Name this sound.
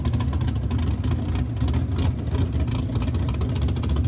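race engine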